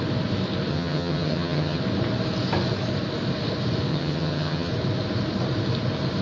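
Coconut-milk chicken curry simmering in a wok while a wooden spatula stirs it, over a steady background hum, with one light knock about two and a half seconds in.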